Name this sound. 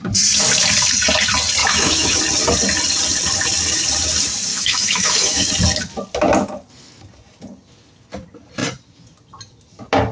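water tap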